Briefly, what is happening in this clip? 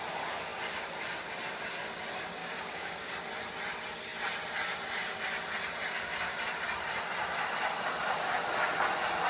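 Pressure washer jet spraying a weathered wooden lattice fence: a steady hiss that swells now and then, with a low steady hum underneath.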